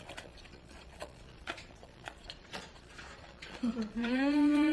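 Light clicks of chopsticks and dishes at a dinner table. About four seconds in comes one long, loud, wordless vocal sound that rises, holds and then falls in pitch.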